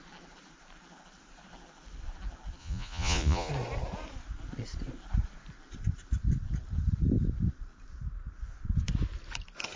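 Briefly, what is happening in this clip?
Water splashing and hand-handling noise as a small Murray cod is held over shallow river water and let go.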